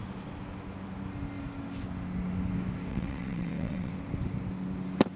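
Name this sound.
catcher's mitt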